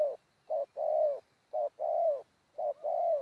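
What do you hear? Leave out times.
Spotted dove cooing on the ground: a few soft coos early on.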